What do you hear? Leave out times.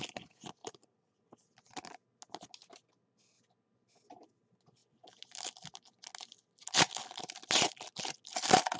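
Foil wrappers of 2018 Panini Select football card packs crinkling and tearing open by hand.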